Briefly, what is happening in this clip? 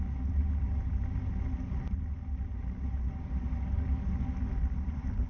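Steady low rumble of wind buffeting the microphone of a camera carried on a moving bicycle, mixed with road noise.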